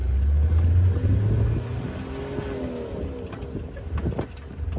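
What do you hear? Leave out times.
Safari vehicle engine running with a steady low hum.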